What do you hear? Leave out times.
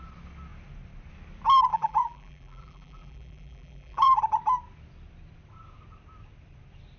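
Zebra dove (perkutut) cooing in its cage.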